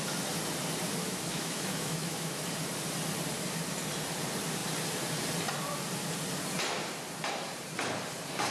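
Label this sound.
steam hammer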